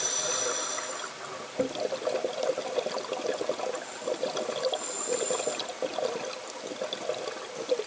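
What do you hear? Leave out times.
A scuba diver breathing through a regulator underwater.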